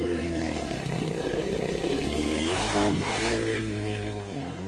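Motorcycle engine running, revving up briefly about three seconds in and dropping back.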